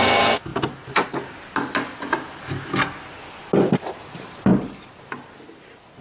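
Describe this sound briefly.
Workshop sounds.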